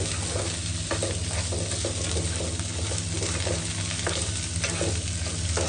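Peanuts, split dal, onion and green chillies frying in oil in a nonstick pan and stirred with a spatula: a steady sizzle with scattered scrapes and taps of the spatula on the pan, over a steady low hum.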